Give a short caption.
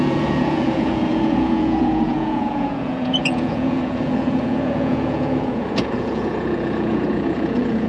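Manitou telehandler's diesel engine running, heard from inside the cab.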